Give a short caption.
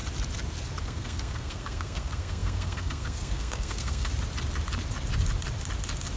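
Guinea pig munching hay: a fast run of faint, crisp crunching clicks with rustling of the stalks, over a low steady rumble.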